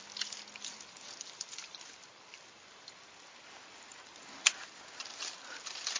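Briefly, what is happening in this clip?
Scattered clicks and crackles of dry leaves, twigs and burnt stubble being handled beside a swamp mud hole.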